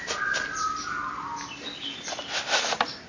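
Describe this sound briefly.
Plastic scoop scraping into loose soil and tipping it into a crate, a run of short gritty scrapes and crumbles, with a few birds chirping in the background.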